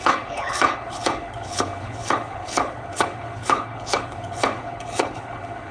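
A kitchen knife chopping a shallot on a wooden cutting board, with sharp, even strikes about twice a second.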